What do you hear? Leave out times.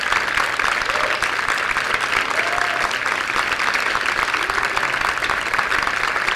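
Theatre audience applauding.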